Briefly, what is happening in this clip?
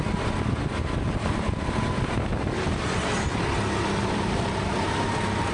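Racing kart engine running hard.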